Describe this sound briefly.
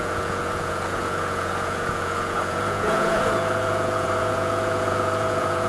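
15 hp outboard motor running steadily as the boat moves under way.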